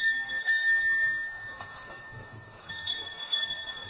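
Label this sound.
cowbell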